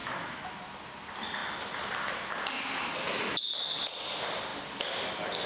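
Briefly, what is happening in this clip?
Table tennis ball clicking off bats and table in a rally, a string of short sharp ticks over the reverberant hum of a large hall.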